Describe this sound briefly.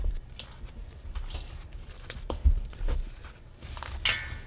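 Dry, gritty sand-and-cement clumps crushed and crumbled by hand, with loose sand rustling around the fingers: an irregular run of crunches and crackles, a few of them sharper and louder than the rest.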